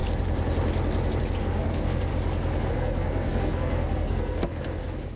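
A fishing boat's engine runs steadily: a low, even hum under a wash of noise. It fades out near the end.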